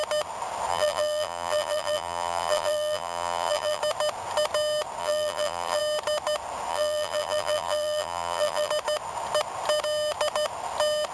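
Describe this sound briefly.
Morse code sent by hand on a semiautomatic "bug" key: a steady mid-pitched beep keyed on and off in fast dots and dashes, with a hiss behind it.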